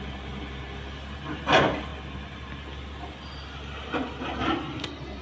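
Kobelco hydraulic excavator's diesel engine running steadily, with a loud crash of a bucketload of soil and rock landing in the dump truck's bed about one and a half seconds in. Two smaller crashes follow near the end as the bucket digs into the earth bank.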